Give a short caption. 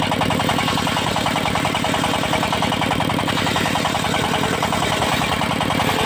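Diesel-driven mobile circular sawmill running steadily, its large blade ripping a teak log lengthwise into a square post over an even engine rhythm.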